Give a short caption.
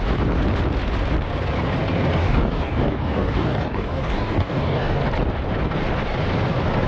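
Wooden roller coaster train rumbling and rattling over its wooden track at speed.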